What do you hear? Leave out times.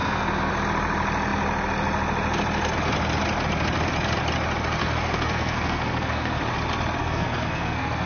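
Sonalika tractor's diesel engine running under load while it pulls a rotavator through the soil.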